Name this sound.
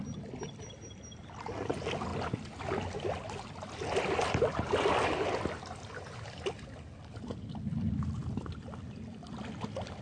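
lake waves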